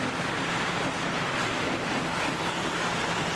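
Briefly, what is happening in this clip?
Hitachi ZX870 LCH large hydraulic excavator working: its diesel engine running steadily under load as it digs, swings and lifts a full bucket of earth.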